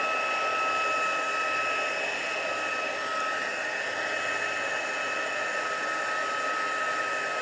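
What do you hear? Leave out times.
Craft heat embossing gun blowing hot air steadily, melting gold embossing powder on a stamped cardstock tag.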